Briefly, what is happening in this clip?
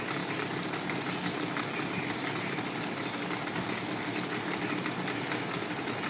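A 1984 Mariner 25 outboard, a Yamaha 25E two-stroke twin, running steadily with its lower unit in a test tub of water. It was bought as a non-running motor and now runs.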